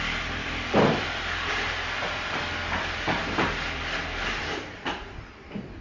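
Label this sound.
power tool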